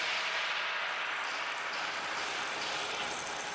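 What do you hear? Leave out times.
Two-post parking lift working under test: a steady mechanical running noise with repeated ratchet-like clicking, typical of the safety-lock pawl riding over the lock ladder as the platform moves on the post.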